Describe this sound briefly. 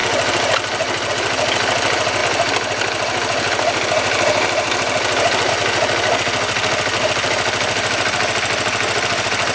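Honda CBR150R's single-cylinder engine running, heard close at the clutch-side cover, with a steady metallic knocking and churning rattle from inside. The noise comes from a broken bearing inside the engine and a noisy clutch housing.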